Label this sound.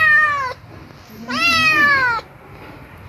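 cat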